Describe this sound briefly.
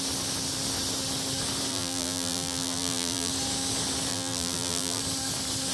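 Tornador air cleaning gun blasting compressed air and spraying cleaner into carpeted floor mats: a loud, steady hiss with a steady hum underneath.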